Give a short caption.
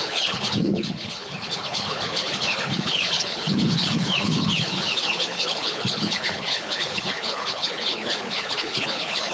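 Birds chirping and twittering throughout.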